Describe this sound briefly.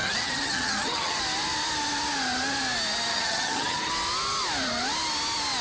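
FPV racing quadcopter's electric motors and propellers whining, heard close from the onboard camera. The pitch rises and falls with the throttle.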